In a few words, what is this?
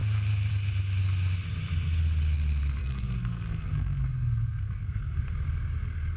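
motorcycle engine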